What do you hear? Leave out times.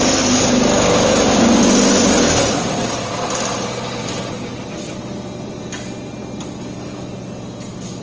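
Concrete block-making machine running.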